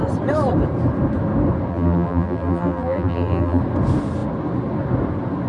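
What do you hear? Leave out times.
Steady low rumble of road and engine noise inside a moving car's cabin, with faint voices now and then.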